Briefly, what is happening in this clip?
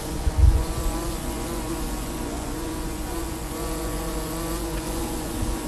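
A large carpenter bee hovering.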